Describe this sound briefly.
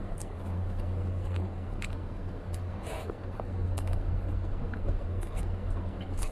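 Close-up eating sounds: a metal spoon clicking and scraping against a metal tin, with soft chewing of a creamy dessert. The clicks come irregularly, over a steady low hum.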